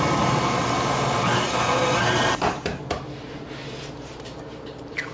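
KitchenAid Classic stand mixer running with its flat beater, creaming butter and sugar, a steady motor whine over a grinding rush. It shifts in pitch partway through and cuts off suddenly after about two and a half seconds, followed by a few light clicks.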